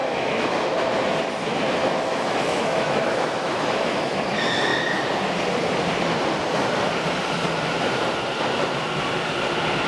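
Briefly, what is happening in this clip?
Tobu 50070-series electric train running into an underground station platform and slowing down: a steady rumble of wheels on rail.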